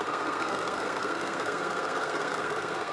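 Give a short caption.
Bernina 1150MDA overlocker (serger) sewing a rolled hem on a soft cotton test strip.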